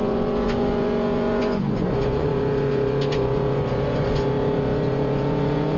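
Subaru Impreza rally car's flat-four engine accelerating, heard from inside the cabin. About one and a half seconds in there is a gearchange: the engine note drops and then holds steady.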